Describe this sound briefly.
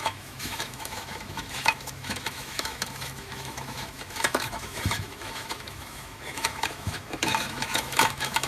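Gloved hands handling cables and parts inside a wooden motor box: scattered light clicks and taps with soft rustling, over a faint steady low hum.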